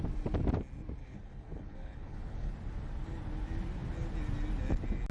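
Steady road and engine rumble inside a moving car on a highway, with wind buffeting the microphone and a thump just under a second in. Near the end the noise jumps abruptly to a louder, hissier rush.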